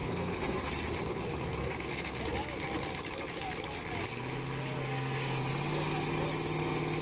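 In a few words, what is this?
car engine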